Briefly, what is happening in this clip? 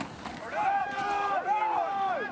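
Shouting and cheering voices of players and spectators, coming in bursts, with scattered short claps or thuds.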